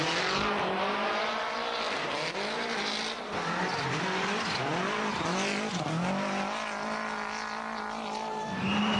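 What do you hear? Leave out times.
Toyota Celica GT-Four ST165 rally car's turbocharged four-cylinder engine revving hard, its pitch climbing and dropping again and again through gear changes and lifts, with tyre squeal as the car slides through corners.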